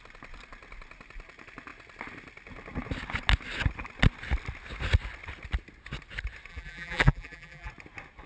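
Paintball markers firing rapid strings of shots, with sharp cracks thickest through the middle and the loudest single crack about two-thirds of the way in.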